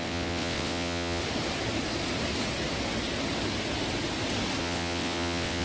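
Steady rush of water pouring down a waterfall.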